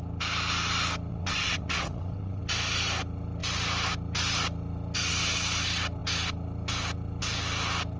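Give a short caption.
Airbrush spraying in many short bursts.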